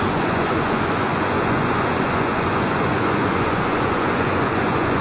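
Steady, loud rush of a fast whitewater mountain stream pouring over boulders.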